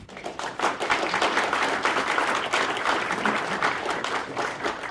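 Audience applauding, many hands clapping; it builds up over the first second and then carries on steadily.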